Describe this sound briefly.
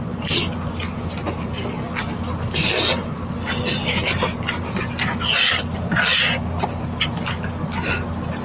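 Close-up chewing and lip-smacking as grilled street-food meat skewers are eaten.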